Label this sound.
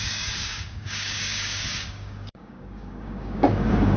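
steam wand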